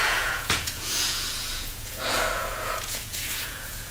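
A woman breathing audibly as she holds a side-bending stretch: a few soft, slow breaths in and out.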